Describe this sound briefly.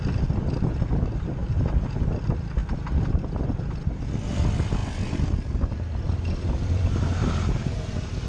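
Motorcycle-drawn tuk-tuk on the move: the motorcycle's engine runs steadily under a constant low rumble of wind and road noise, heard from the open passenger carriage.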